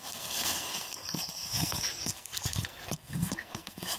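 Irregular clicks, knocks and low thumps of a gun and camera being handled while moving through dry grass, with a thin steady high whistle lasting about a second partway through.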